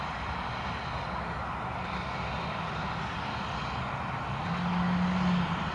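Steam locomotive hauling a passenger train, heard from a distance as a steady rumble while it approaches. A low steady hum swells for about a second near the end.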